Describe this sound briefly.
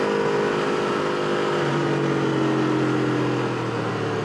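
Sport bike engine at track speed, heard from on board, its pitch climbing under throttle and falling several times as the rider rolls off and brakes for corners, over a steady rush of wind noise.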